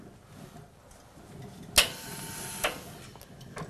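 Steam iron being handled and put down: a sharp click about halfway through, a faint hiss after it, then a second, softer click. The sounds are faint.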